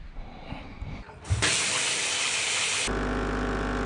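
A loud hiss starts suddenly about one and a half seconds in and lasts about a second and a half. It gives way to a coffee machine's pump humming steadily as coffee pours into a mug.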